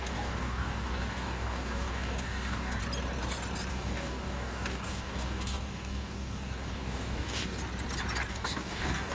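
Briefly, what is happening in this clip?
Heavy diesel earthmoving machinery running steadily, with scattered short metallic knocks and clanks.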